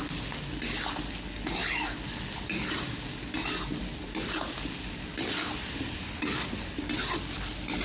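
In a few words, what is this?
stir-frying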